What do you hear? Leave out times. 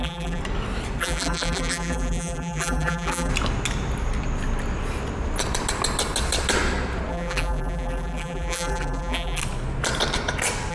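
Snails being sucked out of their shells by mouth.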